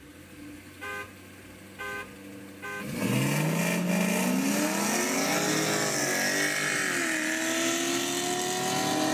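A car horn toots three times as the start signal, then a V8 engine launches hard at full throttle, its pitch climbing through the revs and dropping at two upshifts, heard from inside the car's cabin.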